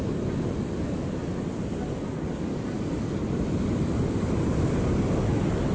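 Wind buffeting an action camera's microphone, a loud steady rumble, over the wash of surf breaking on the rocks.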